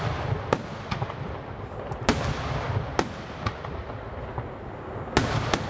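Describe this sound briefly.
Aerial fireworks shells from a Bruscella Fireworks display bursting in quick succession.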